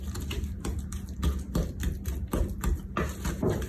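A spoon knocking and scraping against a mixing bowl in quick strokes, about three or four a second, as butter, cream cheese and sugar are creamed together by hand. The loudest knock comes near the end.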